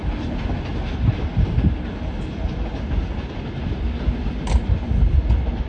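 Double-deck passenger train rolling away along the tracks: a steady low rumble of wheels on rail, with one sharp click about four and a half seconds in.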